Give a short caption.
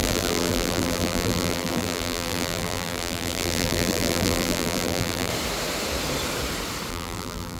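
Small surf washing onto a sandy beach, with wind buffeting the microphone.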